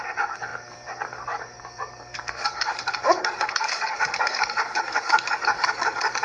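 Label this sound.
panting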